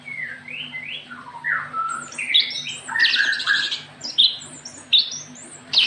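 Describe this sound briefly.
Recorded songbird calls played from a small box speaker set inside an empty bamboo birdcage.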